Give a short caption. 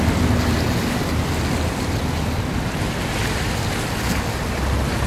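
Jet engine noise of an Airbus A320 on final approach: a steady rushing sound that grows louder as the airliner nears.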